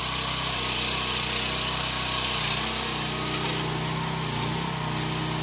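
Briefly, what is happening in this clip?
Mini excavator's small engine running steadily while the boom and bucket dig, its note shifting slightly now and then as the hydraulics are worked.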